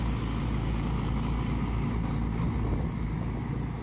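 Rice combine harvester's diesel engine running steadily under load as it cuts and threshes rice, a constant drone with a thin high whine above it.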